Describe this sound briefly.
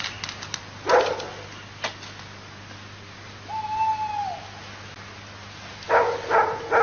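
A dog barking in short bursts.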